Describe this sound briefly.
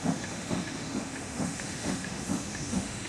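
BR Britannia class 4-6-2 steam locomotive 70013 Oliver Cromwell, a two-cylinder engine, pulling away with its train: rhythmic exhaust beats from the chimney over a steady hiss of steam.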